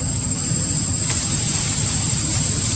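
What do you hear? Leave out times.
Insects droning: one steady high-pitched tone that does not let up, over a low steady rumble.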